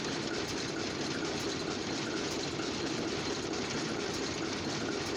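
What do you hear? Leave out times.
An engine idling steadily, a constant rumble with no rhythm or change in speed.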